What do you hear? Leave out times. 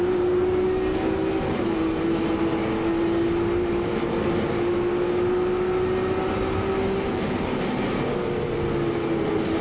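Supercharged BMW E46 M3's straight-six engine at full throttle, heard from inside the cabin.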